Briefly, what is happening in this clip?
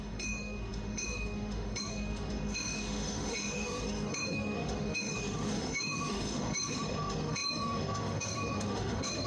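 Union Pacific diesel locomotive approaching slowly, its engine rumble growing steadily louder.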